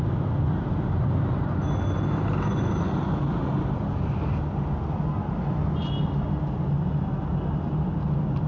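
Steady low rumble of street traffic in an outdoor city ambience.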